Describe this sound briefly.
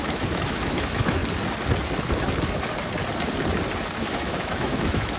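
Steady rain-like hiss of water spray pattering onto the sea from a pole-and-line tuna boat's sprayers, over a low steady hum, with a few brief louder knocks.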